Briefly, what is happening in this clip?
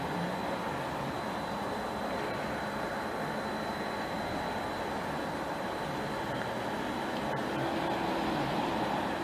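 Steady outdoor background noise with a constant mechanical hum made of several held tones.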